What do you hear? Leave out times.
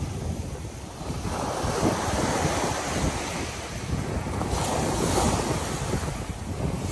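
Small Black Sea waves breaking and washing up a pebble beach.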